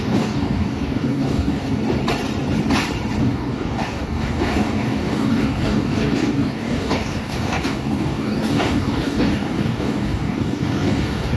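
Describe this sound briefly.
Pakistan Railways passenger coaches rolling past close by, a steady rumble of wheels on track with irregular clicks and clatter as the wheels cross rail joints.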